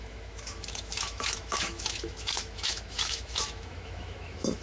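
Metal cookware being handled: an irregular run of light clicks and clinks, then one sharper knock near the end as a karai is set on the clay stove.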